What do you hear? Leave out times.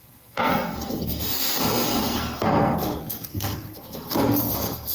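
A thin strip of wood being handled on a workbench top: rubbing and sliding.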